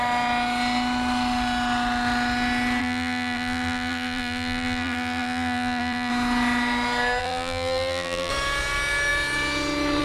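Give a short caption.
Radio-controlled model helicopter in a Hughes 500 scale body flying, its motor and rotors giving a steady whine.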